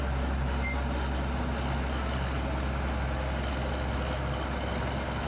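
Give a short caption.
Heavy diesel engine of road-building machinery running steadily.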